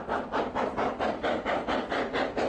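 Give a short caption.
GWR Manor class 4-6-0 steam locomotive 7827 Lydham Manor working a train, its exhaust beating fast and evenly from the chimney.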